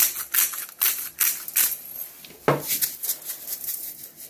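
Pepper being ground over the raw fish: a quick series of dry, gritty clicks, about two or three a second, that stop about two seconds in. A single louder knock follows near the three-second mark.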